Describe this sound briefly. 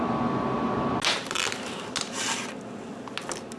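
Steady background hum with a thin whine.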